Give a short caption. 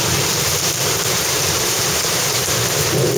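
Heavy rain pouring down and splashing into standing water, a steady hiss.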